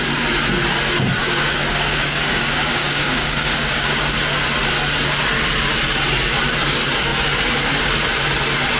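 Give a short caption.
Hair dryer blowing steadily: an even rush of air over a low motor hum.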